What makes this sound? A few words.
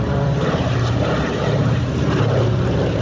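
propeller airplane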